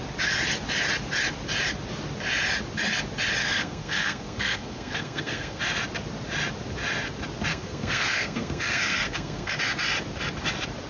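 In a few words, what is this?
paintbrush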